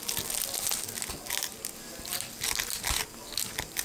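A kitchen knife sawing through the crisp, flaky baked crust of a rolled potato börek. It makes an irregular run of crackles and crunches, with a few sharper snaps as the layers break.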